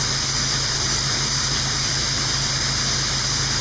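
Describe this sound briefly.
Steady, unchanging outdoor ambience: an even high-pitched hiss and drone, with a low hum underneath.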